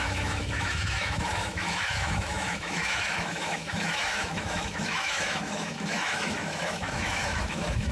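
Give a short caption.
Hand-milking of a cow into a plastic bucket.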